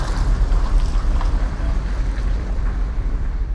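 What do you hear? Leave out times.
City ambience recording of Reykjavik.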